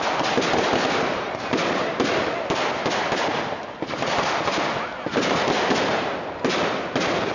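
Fireworks display: aerial shells bursting into crackling gold stars, with a dense run of rapid cracks and several sharp bangs through it.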